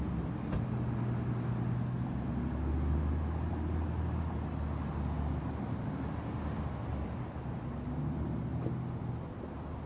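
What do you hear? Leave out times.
Approaching train's locomotive running in the distance.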